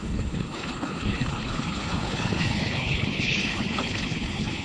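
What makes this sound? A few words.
excavator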